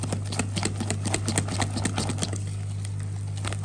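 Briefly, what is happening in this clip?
Wire whisk beating thick cake batter in a glass bowl, its wires clicking against the glass in rapid, irregular taps as the flour is mixed in. A steady low hum runs underneath.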